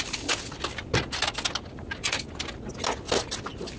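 Metal backdrop-frame poles knocking and clinking against each other as they are handled and fitted together: a handful of sharp clanks, the loudest about a second in and just past three seconds.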